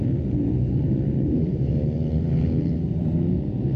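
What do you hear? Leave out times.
Multirotor camera drone's propellers buzzing steadily as it lifts off and climbs overhead.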